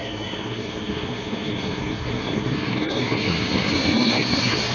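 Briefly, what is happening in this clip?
ČD class 754 "Brejlovec" diesel locomotive passing close by at the head of a train.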